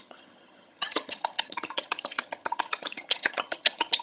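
Worcestershire sauce shaken out of its bottle in quick dashes onto raw ground beef in a stainless steel bowl. Rapid, irregular patter of drops and ticks starts about a second in and keeps going.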